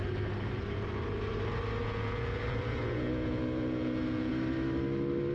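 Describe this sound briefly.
Sport motorcycle engine at track pace, revving up through the gears with quick upshifts where the pitch climbs and drops back.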